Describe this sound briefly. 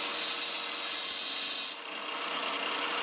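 Small tile saw's motor running with a steady hum while carbide table-saw blade teeth are pressed into its spinning diamond wheel to sharpen them.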